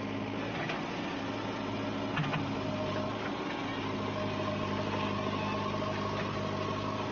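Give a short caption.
Diesel engines of a JCB 3DX backhoe loader and a tractor running steadily while soil is loaded.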